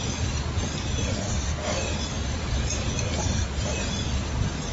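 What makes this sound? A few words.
knife sharpening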